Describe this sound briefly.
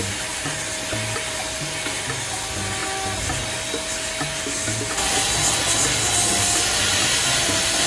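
A sandblast gun blasting abrasive grit onto a motorcycle front brake disc inside a blast cabinet to strip it clean: a steady, loud hiss of air and grit.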